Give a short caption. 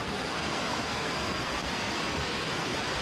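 Kuang Si Falls' cascades: a steady rush of falling water that grows gradually louder.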